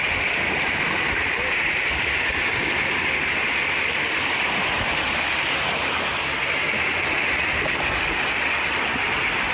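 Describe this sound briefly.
Steady, even rushing noise of outdoor beach ambience, with no distinct events.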